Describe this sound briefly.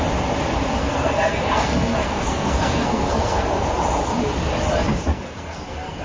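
Hamburg S-Bahn class 472 electric multiple unit running at speed, heard from inside the carriage.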